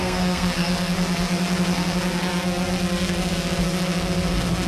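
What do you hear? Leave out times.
Multirotor drone's electric motors and propellers whining steadily.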